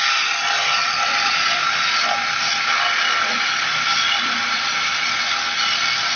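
Wood lathe running while a hand-held turning tool cuts a spinning wooden spindle: a steady scraping hiss of the cut, with a constant tone from the machine underneath.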